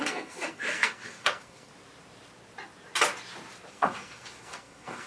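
A short stretch of voices at the start, then a few sharp knocks and thumps on the stage floor: a small one about one and a half seconds in, the loudest about three seconds in and another about a second later.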